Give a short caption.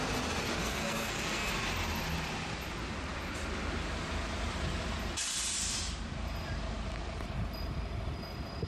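Road traffic going by.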